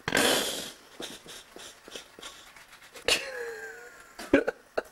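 A man brushing his teeth with a mouthful of toothpaste foam. A short, loud sputter comes near the start, followed by scattered light scrubbing clicks and, about three seconds in, a muffled wavering hum through the foam.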